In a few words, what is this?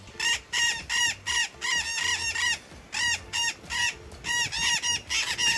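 bird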